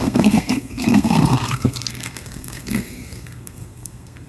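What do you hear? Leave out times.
A hand scraping and pulling sprouted seeds and stringy flesh out of the hollow of a cut pumpkin.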